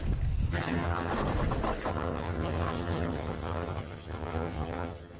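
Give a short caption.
Mountain bike riding down a dirt downhill trail: wind rumbling on the microphone, tyres on dirt and rock, and many sharp rattles and knocks from the bike over bumps.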